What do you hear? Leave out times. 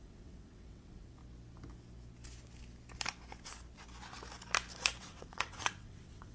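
Paper instant-drink pouch being handled and opened, with sharp crinkles and snips in two clusters.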